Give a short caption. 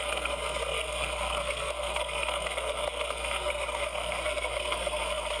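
Mini bike's small engine running steadily under way, mixed with wind rushing over the microphone.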